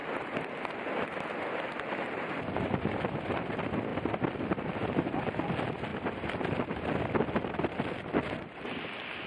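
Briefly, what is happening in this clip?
Hurricane wind and driving rain beating on the microphone, with a dense crackle of drops strikes and gusts.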